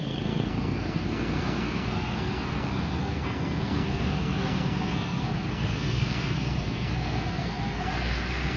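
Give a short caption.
Busy street traffic heard from a bicycle riding in it: motorcycle, truck and car engines running and passing in a steady rumble.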